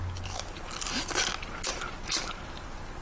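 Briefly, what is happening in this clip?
Close-miked eating: slurping noodles and chewing, with about half a dozen sharp mouth smacks and clicks spread through.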